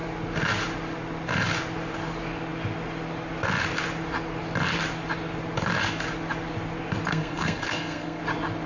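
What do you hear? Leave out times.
Kitchen knife dicing an onion into small cubes.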